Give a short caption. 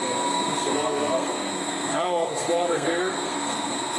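People talking indistinctly over the steady drone of water treatment plant machinery, which carries a constant high whine throughout.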